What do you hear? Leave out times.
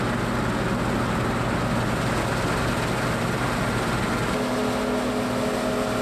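Claas Trion 720 combine harvester running under load while cutting winter barley: a steady drone of its Cummins engine and threshing machinery with several steady whining tones.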